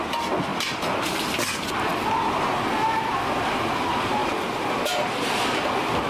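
Stainless steel bowls clinking and knocking against each other as they are handled and stacked, over a steady busy market din with faint voices.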